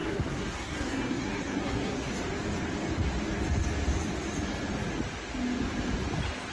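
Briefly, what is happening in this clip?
Electric hair clippers buzzing steadily as they are worked over the back of the neck and head during a cleanup, with a low continuous rumble underneath.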